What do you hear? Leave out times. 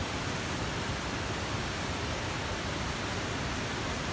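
Large waterfall at the Afqa grotto cascading over rock ledges.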